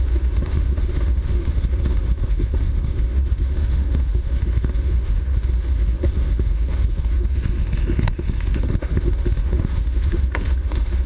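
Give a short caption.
Steady low rumble of a vehicle carrying the camera along a grassy track, with scattered small knocks and rattles.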